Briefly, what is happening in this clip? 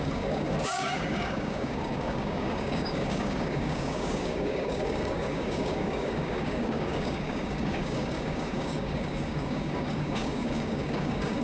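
A Mariazellerbahn narrow-gauge train running along the line: a steady rumble of wheels on track.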